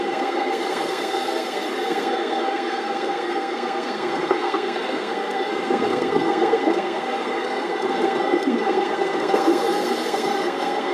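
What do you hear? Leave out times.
The plant's intake pumps running, heard underwater at the intake screen bars: a steady hum holding a few constant tones over a churning water noise.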